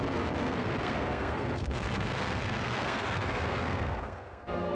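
Artillery shell explosion: one long, dense blast that lasts about four seconds and dies away near the end. Just before the end a pitched ringing, like a bell, begins.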